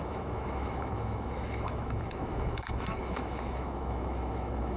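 A few light metallic clicks and one sharper tink from needle-nose pliers and a baitcasting reel being handled, over a steady low hum.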